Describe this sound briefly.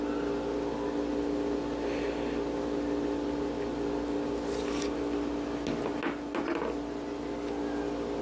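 Steady machine hum made of several even pitched tones.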